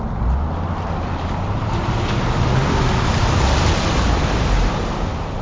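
Range Rover Sport driving through a muddy puddle: a low engine rumble under a rush of water and mud splashing off the tyres, swelling to its loudest about three to four seconds in as it passes and easing off after.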